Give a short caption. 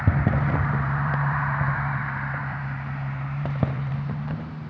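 Aerial fireworks going off: irregular sharp bangs and pops, some in quick clusters, spaced unevenly.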